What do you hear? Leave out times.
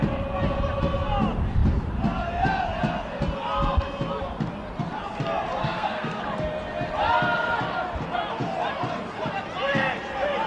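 Live pitchside sound of a football match: players' and spectators' shouts and voices throughout.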